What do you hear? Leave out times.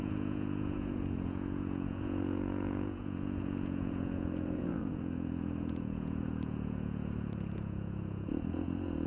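Honda CRF150L's single-cylinder four-stroke engine running through a Norifumi RV1 aftermarket exhaust while riding. The note climbs and drops several times as the bike accelerates through the gears and eases off.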